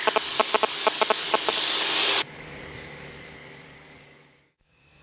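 Cessna 172 cabin noise: a steady engine-and-wind drone with a rapid, regular ticking, which cuts off abruptly about two and a half seconds in. A much quieter drone follows, fading out to silence and back in.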